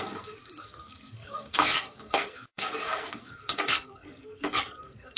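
Metal spatula scraping and stirring green peas into thick masala in a kadai, in irregular strokes against the pan, after the peas are tipped in from a glass bowl at the start.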